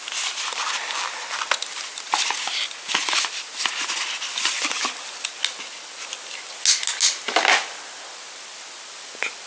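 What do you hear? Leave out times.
Rustling and handling of a satin-lined gift box and packaging as a torch lighter is taken out.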